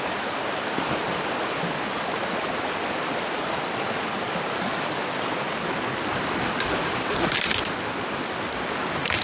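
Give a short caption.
Steady rush of a flowing stream.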